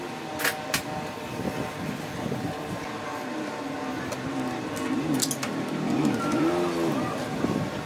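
A motor vehicle's engine rising and falling in pitch over a steady background hum, strongest in the second half. Two sharp clicks come about half a second in.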